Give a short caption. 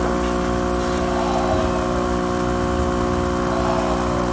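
Steady electrical hum made of several even, unchanging tones.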